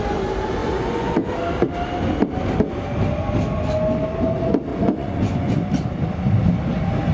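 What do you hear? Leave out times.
CP series 2240 electric multiple unit pulling away from the platform, its traction motors giving a whine that rises steadily in pitch as it picks up speed.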